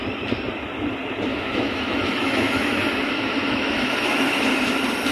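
Thameslink Class 700 electric multiple unit running past as it departs the platform, a steady train noise with a few clicks from the wheels over rail joints near the end.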